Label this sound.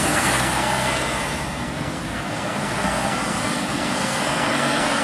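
bus engine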